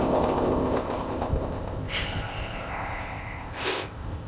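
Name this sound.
train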